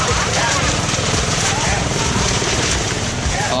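Several people talking in the background over a steady low rumble and noise. A man's voice comes in clearly near the end.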